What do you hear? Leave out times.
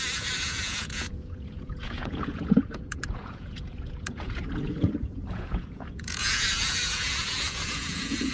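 Small boat's outboard motor running low and steady.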